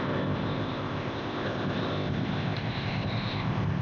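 Steady engine and road noise of a moving car, with a faint high steady whine that stops about three and a half seconds in.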